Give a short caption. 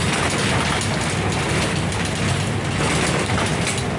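Interior sound of a Scania N94UB single-decker bus under way: steady low engine and drivetrain running.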